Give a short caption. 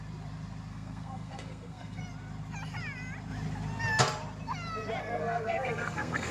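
Komatsu PC78UU mini excavator's diesel engine running steadily as it works its hydraulics to swing a bucket of dirt over a dump truck.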